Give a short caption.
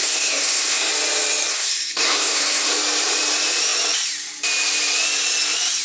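Corded Makita electric chainsaw running and cutting into solid wood, the motor's steady whine under the chain's rasp. The sound breaks off and restarts abruptly several times.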